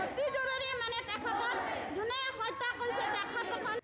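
A crowd of women shouting protest slogans together, many raised voices overlapping, cutting off suddenly at the end.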